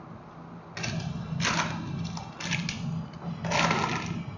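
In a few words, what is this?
leaves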